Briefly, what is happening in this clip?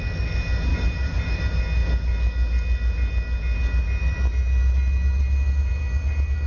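A freight train passes a grade crossing. Portland & Western diesel-electric locomotives rumble by.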